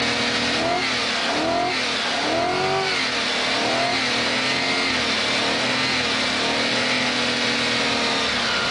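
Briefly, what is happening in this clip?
Lexus SC400's 1UZ-FE V8 engine running on a freshly fitted fuel pump.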